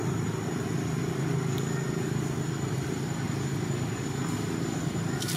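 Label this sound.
background rumble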